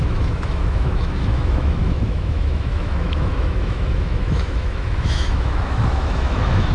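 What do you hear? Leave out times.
Steady wind rumble on the microphone of a camera moving along a roadside, with cars passing on the road.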